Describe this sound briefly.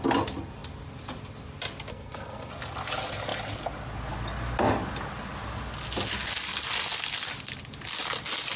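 Kitchen knife chopping vegetables (burdock root.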